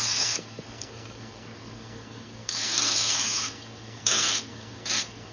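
Aerosol can of Pam cooking spray hissing in bursts. Two sprays of about a second each come at the start and about three seconds in, then three short spritzes near the end.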